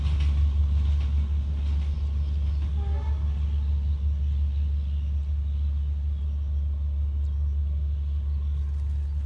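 Low rumble of a passing passenger train receding down the line, slowly fading away.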